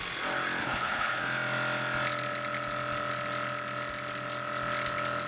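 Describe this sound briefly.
Tormach PCNC 770 CNC mill's spindle driving a fly cutter across round bar stock, taking 0.050-inch-deep passes to mill the first flat.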